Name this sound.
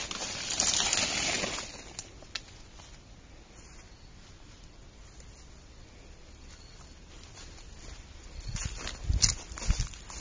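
leaves rustling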